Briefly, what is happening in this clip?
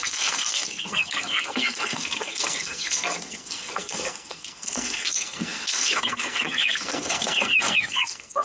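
A small flock of chickens clucking and peeping over one another in a continuous chatter of short, fairly high calls, with frequent clicks and rustling among them.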